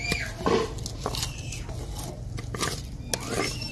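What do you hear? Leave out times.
Soaked rice scraped with a wooden spoon out of a clay bowl into a pot of boiling water: scattered scrapes and knocks of spoon on bowl, over a steady low hum.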